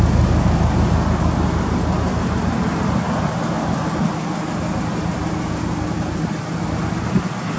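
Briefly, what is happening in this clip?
Subaru Impreza WRX STi (GC8) turbocharged flat-four idling steadily, heard at the exhaust tailpipe.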